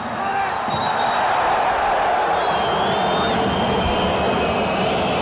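Crowd noise in a basketball arena during live play, swelling about half a second in and holding steady, with a ball bouncing on the court.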